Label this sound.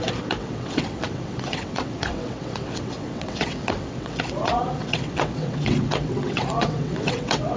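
trading cards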